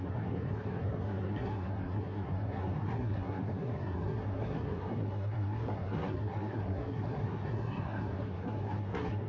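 Indian Railways express train running at speed, heard from an open coach doorway: a loud, steady rumble of wheels on the track.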